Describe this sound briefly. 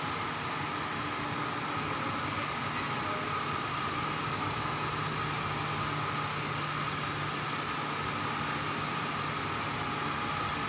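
UD Trucks Quester CWE280 concrete mixer truck standing with its diesel engine idling: a steady mechanical running noise with a constant whine.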